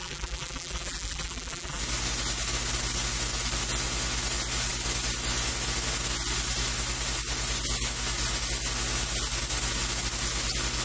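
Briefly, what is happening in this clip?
Steady hiss with a low electrical hum, unchanging throughout; no other distinct sound stands out.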